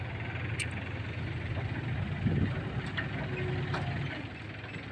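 Mahindra tractor's diesel engine running steadily at low revs as it reverses a trolley loaded with clay soil. A dull thump comes about halfway through, with a few sharp clicks around it, and the engine sound eases slightly near the end.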